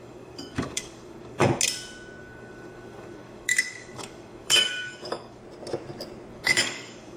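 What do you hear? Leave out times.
Scattered metallic clinks and taps as screws and small parts come off the steel case of a 1967 International pickup's AM radio and are dropped into a steel parts tray.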